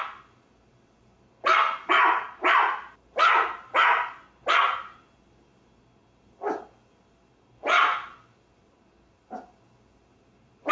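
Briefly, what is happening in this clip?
A puppy barking.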